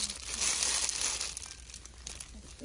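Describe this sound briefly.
Plastic-wrapped party supply packs crinkling and rustling as they are handled, in irregular bursts.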